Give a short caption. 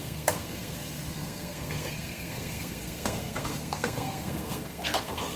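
Chopped onions and green chillies sizzling steadily in hot oil in a black iron kadai. A metal spatula scrapes and taps against the pan now and then as they are stirred.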